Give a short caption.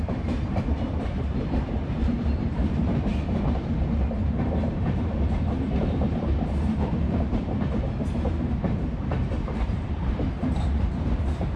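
Intercity passenger coaches rolling past at close range: a steady heavy rumble, with the wheels clicking over the rail joints throughout.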